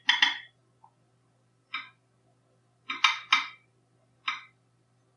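Short, sharp clicks from typing on a VOYO i8 Pro tablet's touchscreen keyboard: about seven key taps at an uneven pace, two of them in quick pairs.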